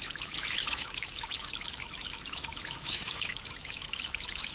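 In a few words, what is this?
birdbath splashing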